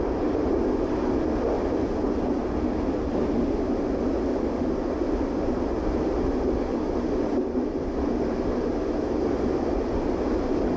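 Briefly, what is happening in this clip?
Running noise heard inside a DART electric commuter train carriage: wheels clicking over the rails.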